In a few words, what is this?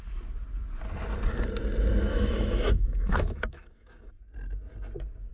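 speargun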